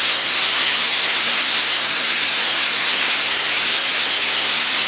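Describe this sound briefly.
Shallow rocky stream rushing over stones at a waterfall: a steady, even rush of water.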